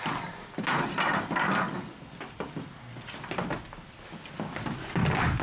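Sneakers stepping, scuffing and stamping on a wooden floor, a run of knocks with a heavy thud about five seconds in.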